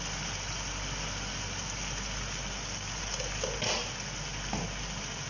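Ketchup and honey sauce simmering in a frying pan, a steady sizzling hiss, with a single sharp knock about three and a half seconds in and a fainter one a second later.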